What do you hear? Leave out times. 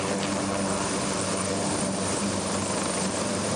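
Helicopter running close by: a steady, loud rotor and engine sound holding one pitch throughout.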